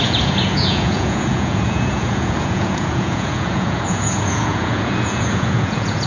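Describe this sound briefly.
Steady outdoor background noise with birds singing.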